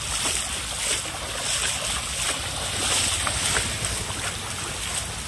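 Wind buffeting the phone's microphone: a steady rushing rumble with no clear single event.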